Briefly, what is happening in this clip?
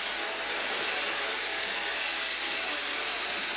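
Electric RC drift cars running and drifting around the track at speed.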